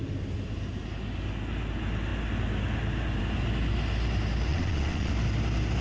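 A moving truck's diesel engine running with road noise, heard from inside the cab as a steady low drone that grows a little louder toward the end.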